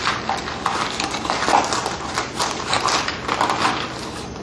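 A quick run of light clicks and knocks from small hard objects being handled on a reloading bench, stopping about four seconds in.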